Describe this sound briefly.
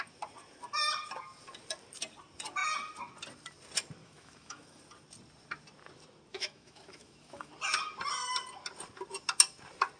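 Short bursts of bird calls, several times over, with scattered light clicks and knocks in between.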